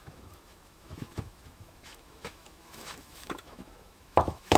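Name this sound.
wood knocks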